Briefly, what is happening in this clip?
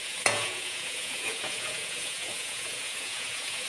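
Boiled cauliflower florets sizzling steadily in hot oil in a metal pan, with a steel ladle knocking and scraping against the pan at irregular intervals as they are stirred.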